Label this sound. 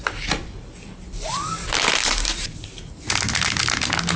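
booster pack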